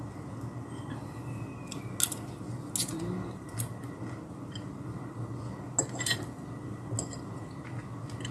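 Metal fork and spoon clinking and scraping against a ceramic plate while eating, a handful of short sharp clicks spread through, over a steady low hum. The sound cuts out briefly near the end.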